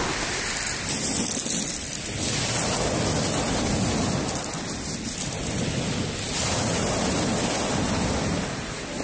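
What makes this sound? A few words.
sea waves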